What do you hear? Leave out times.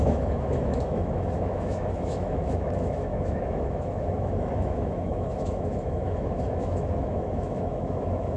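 Steady running noise inside a British Rail Class 365 electric multiple unit at speed: a continuous low rumble of wheels on rail.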